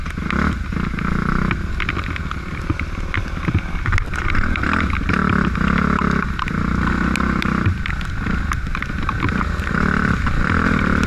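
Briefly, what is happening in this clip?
Dirt bike engine revving up and down as it is ridden over a rough, muddy trail, with many sharp knocks and clicks from the bumps.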